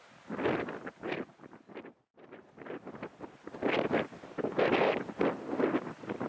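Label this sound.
wind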